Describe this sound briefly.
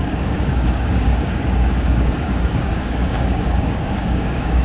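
Ram pickup truck heard from inside the cab as it pulls away over deep snow: a steady low rumble of engine and tyres with an even hiss over it.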